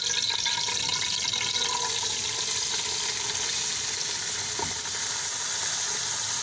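Hot oil with cumin seeds sizzling steadily in a steel pot as chopped cluster beans are tipped in.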